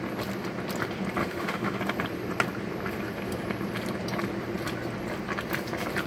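A utensil stirring vegetables and leafy greens in a stainless-steel pot of simmering broth: irregular soft clicks and taps against the pot with a wet rustle of leaves, over a steady low hum.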